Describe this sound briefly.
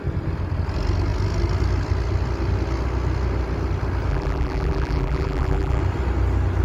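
Heavy tractor diesel engines running steadily under load, with a band of hiss from the working machinery rising and falling over the top.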